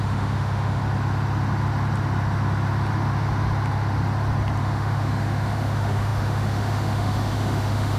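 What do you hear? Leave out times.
Porsche 911 Carrera S's 3.8-litre naturally aspirated flat-six idling steadily, with no excessive noise: the engine sounds very healthy.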